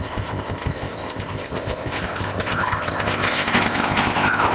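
Motorcycle and scooter engines running with a rapid pulsing beat, getting louder from about two and a half seconds in, with shouting voices over them near the end.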